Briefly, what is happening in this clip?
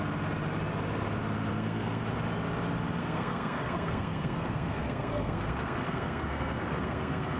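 Compound-turbocharged 12-valve Cummins 5.9 L inline-six diesel running as the truck is driven, heard from inside the cab.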